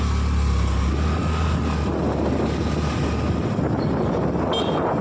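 Honda Activa scooter's single-cylinder engine running as the scooter pulls away and gathers speed, with wind noise on the microphone growing as it goes. The low engine note fades under the wind about four seconds in.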